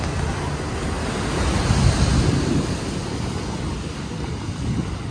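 Small waves washing onto a sandy shore with wind blowing on the microphone, the surf swelling louder about one and a half seconds in and then easing off.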